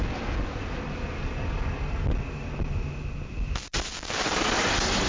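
Wind rushing over the microphone on a ship's deck at sea, with a low rumble underneath. A little under four seconds in the sound cuts off abruptly and comes back louder.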